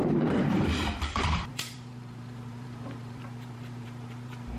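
Rustling and handling of a roll of nylon starter rope being unwound, then a sharp click and a steady low hum.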